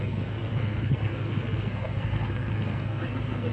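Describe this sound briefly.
Motorcycle engine running steadily with wind and road noise while riding over a rough, unpaved road surface.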